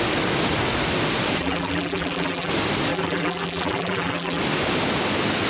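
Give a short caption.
Rushing river water: a steady, even hiss of fast-flowing water.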